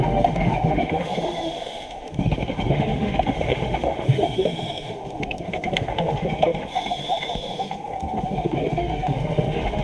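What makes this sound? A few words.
water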